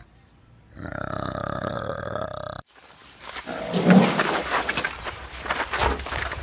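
A male orangutan gives two long, low, drawn-out calls with a short break between them. Then a rhinoceros feeding gives one loud snort a little after the switch, followed by crunching as it chews carrots and greens.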